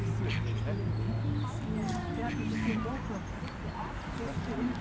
Sonntagnachmittag im Marzil oder dem Marzer. Ein Freibad mit öffentlichem Durchgang und gratis. Schon früh badeten hier die Mädchen ohne Schamtücher, eine bewegte Geschichte begleitet das berühmte Bad an der Aare.
Bern, Schweiz, 16 October